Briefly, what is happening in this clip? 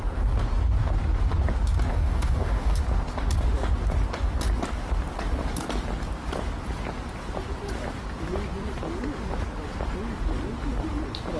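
Outdoor walking ambience.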